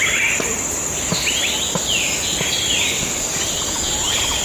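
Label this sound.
cleaver chopping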